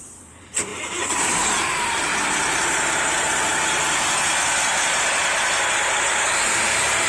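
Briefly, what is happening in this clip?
Semi-truck's diesel engine, heard close to its front wheel: a quiet low hum.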